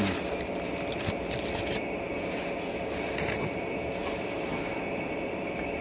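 A steady mechanical hum throughout, with chewing and the crinkling of aluminium foil over it.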